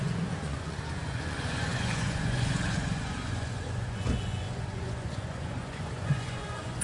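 Road traffic running close by, a steady low engine rumble. A vehicle horn starts to honk near the end.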